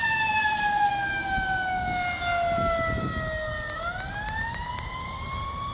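Ambulance siren on a slow wail: the tone falls steadily for about four seconds, then turns and climbs again. The vehicle's engine and road noise run underneath.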